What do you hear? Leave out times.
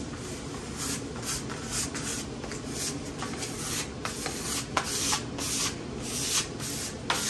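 A plastic dough scraper scraping spilled flour across a stone countertop in repeated short strokes.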